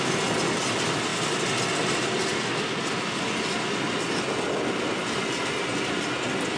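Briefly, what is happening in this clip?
Freight train of open coal gondola wagons rolling past at speed: a steady rumble of wagon wheels on the rails, with faint repeated clicks of wheels over the track, unbroken through the whole stretch.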